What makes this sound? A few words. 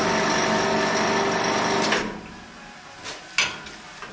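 bending machine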